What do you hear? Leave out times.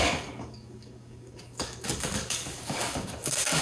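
Cardboard packaging being opened and handled: irregular rustles and scrapes of box flaps and an inner box being pulled out, with a few sharp knocks.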